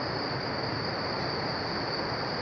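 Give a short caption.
Steady, high-pitched drone of rainforest insects, over a soft hiss.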